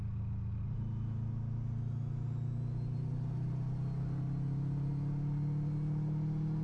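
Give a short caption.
Turbocharged Subaru WRX flat-four accelerating hard, heard from inside the cabin.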